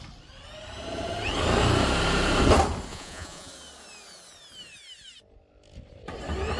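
Corded electric drill driving screws through corrugated galvanized steel roof sheeting. The motor winds up and whines for a couple of seconds, with a sharp crack about two and a half seconds in, then fades. After a short break it starts again and runs on steadily.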